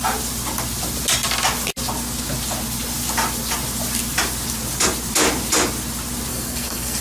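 Small clicks and taps of plastic and metal parts being handled inside an opened LED aquarium light fixture, with a few sharper knocks about 1 and 5 seconds in, over a low steady hum.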